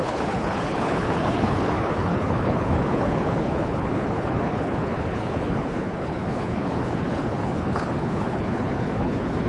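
Steady wash of sea surf breaking against the pier, mixed with wind buffeting the microphone.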